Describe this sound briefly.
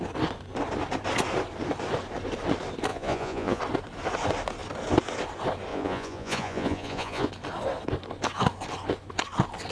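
Chewing and biting soft shaved ice: a dense, continuous run of small crunches and crackles, mouthful after mouthful.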